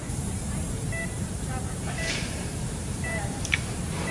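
Hospital bedside patient monitor beeping softly, a short pitched beep about once a second, over faint room hum.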